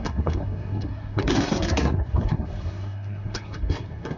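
Steel dolly parts being handled and pulled apart: scattered metallic knocks and clicks, with a longer scrape about one and a half seconds in. A steady low hum runs underneath.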